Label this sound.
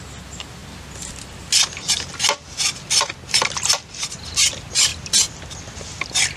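cooking pot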